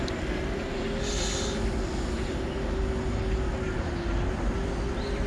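5-inch FPV quadcopter on Foxeer Donut 5145 toroidal propellers in flight: a steady, deep hum that wavers slightly in pitch and starts to rise near the end as the throttle comes up, over a low rumble. The toroidal props give a low 'woong' rather than the usual sharp, tearing prop whine.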